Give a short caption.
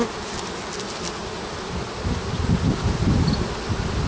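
Many honey bees buzzing in a steady hum as they move from the installed packages into a new hive.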